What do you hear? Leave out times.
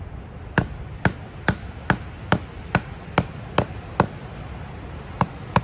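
Batoning firewood on a stump.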